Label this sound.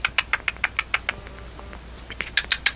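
cockatiel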